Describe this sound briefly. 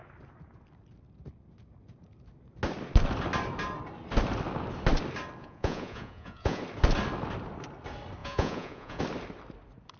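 Gunfire from a rifle and pistols on an outdoor range.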